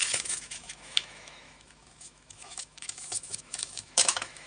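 A square of patterned paper being folded and creased by hand and pressed with a bone folder on a cutting mat: scattered dry rustles, scrapes and small taps. The sounds are loudest at the start and again about four seconds in.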